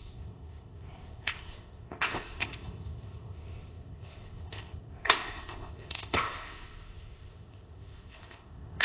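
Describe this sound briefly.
Ratchet wrench and socket on a car's wheel lug bolts, giving scattered sharp metallic clicks and clacks, singly and in short clusters, as the bolts are tightened in a crisscross pattern, over a steady low hum.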